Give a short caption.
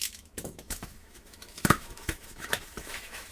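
A small cardboard box being opened with a utility knife.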